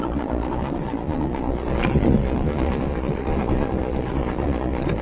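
Small fishing boat's engine running with a steady low rumble, with a short click about one and a half seconds in and another about four and a half seconds in.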